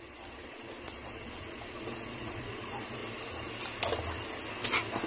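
Palabok sauce simmering quietly in a large metal pan, with a few faint clicks of a spoon against the pan as it is stirred about four and five seconds in.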